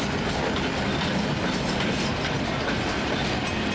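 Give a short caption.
Freight train of boxcars rolling past, its steel wheels running over the rails with a steady noise.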